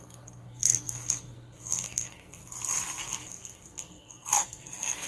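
Small crystal chips faintly rattling and clicking in a series of short bursts as they are handled and tipped out onto the grid board.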